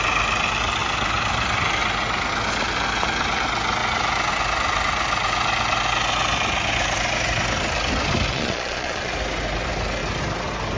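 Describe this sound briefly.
Scania R450 truck's 13-litre straight-six diesel engine idling steadily, a low even hum heard from beside the chassis.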